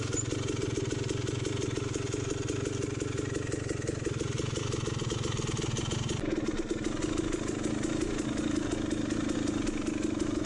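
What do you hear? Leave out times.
KTM 300 two-stroke dirt bike engine running at low revs on a rocky trail.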